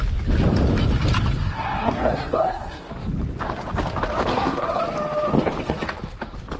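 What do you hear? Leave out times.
Mountain bike riding fast down a dirt forest trail: wind buffeting the microphone and the bike clattering over the bumps.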